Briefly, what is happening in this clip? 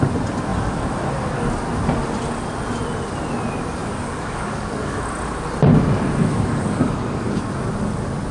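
Aerial fireworks going off: three loud booms with echoing tails.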